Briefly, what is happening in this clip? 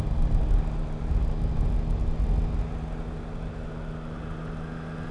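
Motorcycle engine running under way, with low wind and road rumble.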